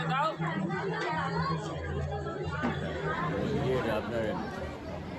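Speech only: people talking and chattering, over a steady low hum.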